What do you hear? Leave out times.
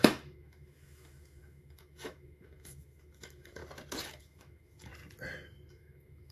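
Plastic cassette cases being handled and picked up: a few sharp clicks and clacks with quiet between.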